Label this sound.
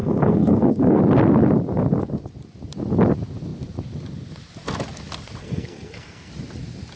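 wind, river water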